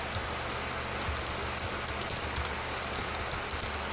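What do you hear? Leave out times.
Typing on a computer keyboard: a run of light, irregular keystroke clicks over a steady faint hiss.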